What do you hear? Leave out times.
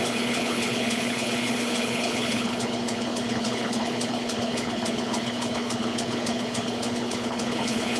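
Metal lathe running with a steady motor hum as a hand-fed tool bit turns down the muzzle end of a Remington 700 steel rifle barrel, cutting dry with a scraping hiss.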